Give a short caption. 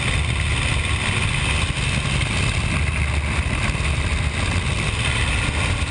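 de Havilland Tiger Moth's Gipsy Major four-cylinder engine and propeller, heard from the open cockpit.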